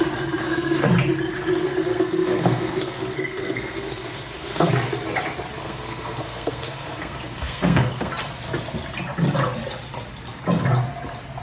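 Water running from a Frigidaire bottled-water cooler's tap into a plastic bottle, with several short glugs from the upturned jug as the bottle fills.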